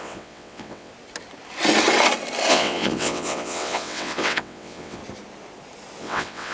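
Long-handled scraper dragging ash across the bottom of an outdoor wood boiler's reaction chamber: a rough, raspy scraping about one and a half seconds in that lasts about three seconds, then a shorter scrape near the end.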